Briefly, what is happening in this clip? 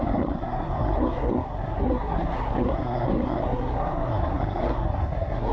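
Dirt bike engine running steadily under the rider as the bike travels over a rough forest trail.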